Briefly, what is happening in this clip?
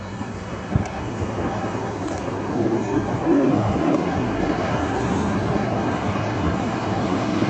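EP07 electric locomotive and its Intercity passenger coaches passing through the station.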